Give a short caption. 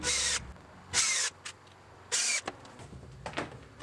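Cordless drill running in bursts.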